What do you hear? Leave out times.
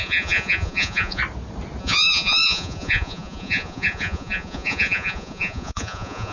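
A bird calling.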